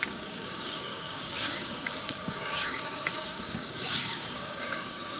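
Fly line being stripped in by hand through the rod guides: a few short, irregular hissing swishes, with faint ticks between them.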